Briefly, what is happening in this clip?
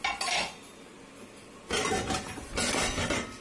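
Metal pots and pans clanking against each other and the dishwasher's wire rack as cookware is taken out, in about four separate clatters.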